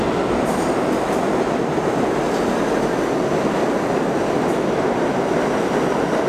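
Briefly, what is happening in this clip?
New York City Subway train running through an underground station: a loud, steady rumble of steel wheels on the rails, with clicking over rail joints and a faint high wheel squeal.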